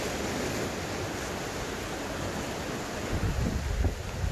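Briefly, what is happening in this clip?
Sea waves washing against rocks under a strong wind, with gusts buffeting the microphone.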